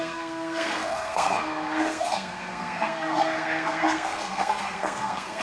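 Immersion blender running in a glass jug of pastry cream as softened butter is emulsified into it; the motor's whine steps up and down in pitch a few times, with a knock of the blender head on the jug about a second in.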